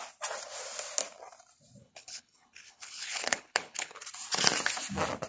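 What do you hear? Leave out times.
Paper pages of a picture book being handled and turned.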